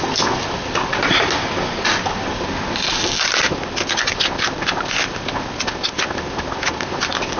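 Green plantain being peeled: a kitchen knife scraping and cutting through the stiff skin, then the peel being pried and torn away by hand. It comes as a run of small clicks and crackles, with a longer scraping rasp a little past two and a half seconds in.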